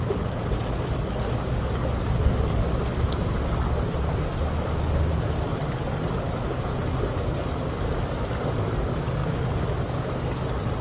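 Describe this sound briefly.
Steady outdoor background hiss with a low, wavering hum underneath.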